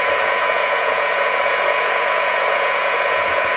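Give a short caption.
Rotel RVC240 FM CB radio's speaker playing a steady test tone from a signal generator, half buried in receiver hiss: a weak test signal near the limit of sensitivity while the receive coils are re-peaked.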